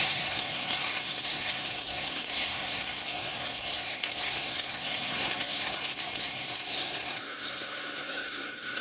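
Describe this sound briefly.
Stick (MMA) welding arc from an inverter welder burning a coated electrode, crackling and sizzling steadily as the bead is laid.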